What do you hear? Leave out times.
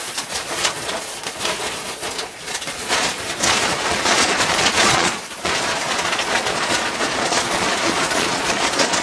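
Newspaper crumpling and rustling as paper and kindling are stuffed into a small barrel wood stove to start a fire.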